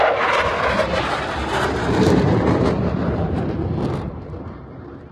Fighter Jet 2
Celebrations took place in İzmit yesterday (on 25 June) on the 101st anniversary of its liberation during our war of independence against occupying forces. I recorded this fighter jet during its flight with TW Recorder on my iPhone SE 2nd Generation and then extracted some sections where not much except the plane itself was heard.
aeroplane, airplane, F16, fighter, fighter-jet, fly, flying, jet, plane